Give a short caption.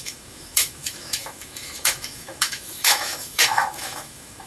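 Sharp, scattered plastic clicks and taps from handling a plastic relay socket and its wires.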